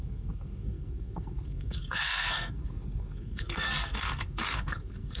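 Plastic bottle of sparkling water being handled after a drink. A short breathy hiss comes about one and a half seconds in, then a run of faint clicks and crinkles as the bottle and its cap are handled.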